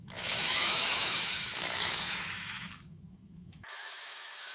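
Cordless drill boring a screw hole into a ski's plastic top sheet, the bit cutting quickly through the plastic. It runs for about two and a half seconds, then dies away.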